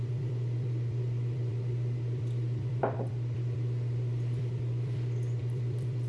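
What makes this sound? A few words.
hum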